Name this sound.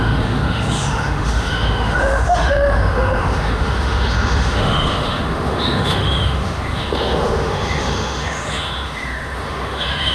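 birds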